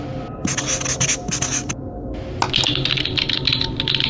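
A marker scratching across a surface in a few quick strokes, then a sharp click and rapid typing on a computer keyboard from about two-thirds of the way in.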